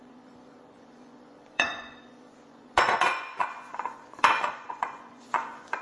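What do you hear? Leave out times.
A silicone spatula knocking and scraping against ceramic bowls while melted butter is emptied into the mixing bowl.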